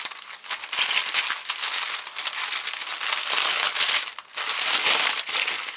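Wrapping paper crinkling and rustling in the hands as a small gift parcel is unwrapped. The crackle is nearly continuous, with a brief pause a little past the middle.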